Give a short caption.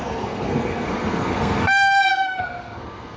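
A train running through a station.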